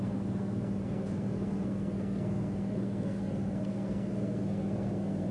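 Steady low mechanical hum with one strong, unchanging tone, like a running kitchen appliance.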